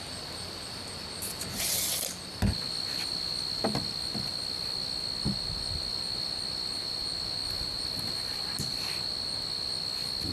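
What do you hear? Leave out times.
Field insects trill steadily at a high pitch.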